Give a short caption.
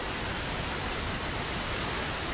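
Large waterfall's water crashing into its plunge pool: a loud, steady, unbroken rush of water.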